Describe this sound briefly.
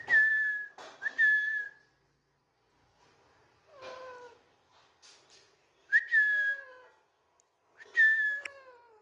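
Alexandrine parakeet calling.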